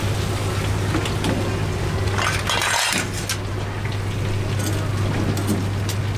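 Metal tongs clinking and scraping against a wire deep-fryer basket of fried pork cutlets, over a steady low hum. A short hissing rush comes about two seconds in.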